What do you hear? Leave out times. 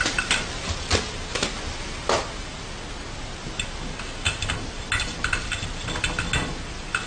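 Front-loading washing machine running.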